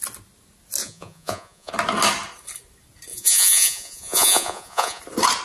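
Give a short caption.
Hands handling slime ingredients: a plastic container picked up and handled, and soft yellow modelling clay stretched and pulled apart, giving a run of short, irregular sticky tearing and crackling sounds with quiet gaps between.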